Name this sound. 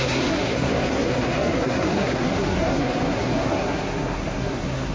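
vehicle engine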